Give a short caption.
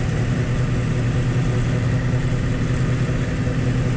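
Combine harvester running steadily under load while its unloading auger empties soybeans from the grain tank into a gravity wagon, heard from inside the cab.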